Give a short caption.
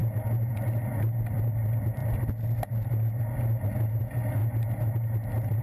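Loud, steady low rumble of wind and road vibration picked up by a handlebar-mounted GoPro Hero 2 on a moving bicycle, with a hiss from the wet road beneath it.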